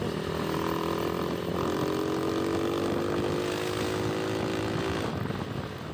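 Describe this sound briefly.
Motorcycle engine running while ridden, its pitch drifting with the throttle.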